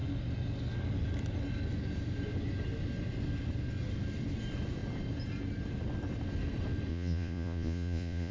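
Freight cars rolling past at close range: a steady, loud rumble of steel wheels on rail, with a thin steady high tone above it.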